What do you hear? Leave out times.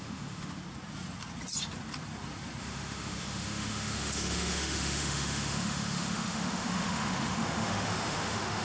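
Motor vehicle traffic.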